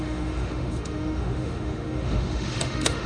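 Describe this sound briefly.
Steady low rumble with a faint steady hum.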